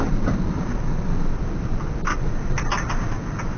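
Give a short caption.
Clothes and towels being handled and sorted in a plastic laundry basket, with a few light clicks and rustles, over a steady low rumble.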